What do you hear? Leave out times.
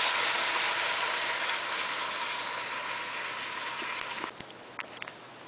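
Canned beans and their liquid sizzling in hot oil in a pan.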